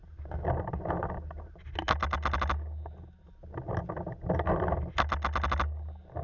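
A paintball marker firing two rapid strings of shots, about a dozen a second, a couple of seconds in and again about five seconds in. Between them comes heavy, rhythmic breathing close to the microphone.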